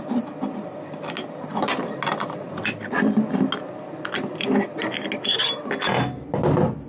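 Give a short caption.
Irregular metal clinks, taps and scrapes as a microwave oven magnetron's sheet-steel casing is handled and side-cutter pliers pry the cover off its filter box.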